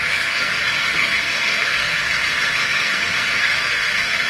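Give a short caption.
Sound decoder of a model DR class 118 diesel locomotive playing a steady diesel engine running sound through its small onboard speaker, thin with little bass.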